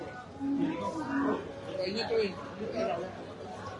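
Several voices talking over each other in a busy restaurant dining room, with no single clear speaker.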